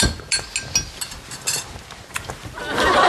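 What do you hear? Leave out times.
Several light clinks of coffee cups and dishes being handled and set down.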